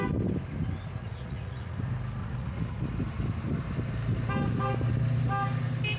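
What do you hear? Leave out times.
Car horns honking over and over as a line of cars drives slowly past, with the low sound of their engines underneath. The honks come in bunches of short and longer toots.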